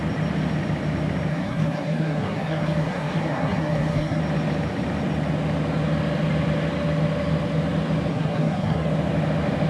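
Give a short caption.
New Holland T9.450 four-wheel-drive tractor's diesel engine running steadily under load while pulling an anhydrous ammonia side-dressing toolbar. It grows slightly louder as the tractor approaches.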